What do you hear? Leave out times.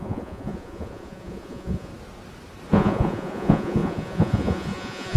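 Thunder rumbling over steady rain, with two rolls of thunder.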